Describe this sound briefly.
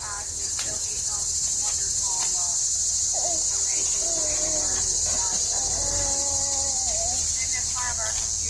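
Steady high-pitched buzzing chorus of late-summer insects such as crickets, carrying on without a break.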